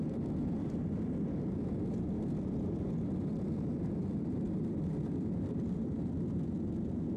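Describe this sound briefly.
Jet airliner cabin noise during the take-off run and climb-out: the engines at take-off thrust and the rush of air over the fuselage, a steady, loud, low noise.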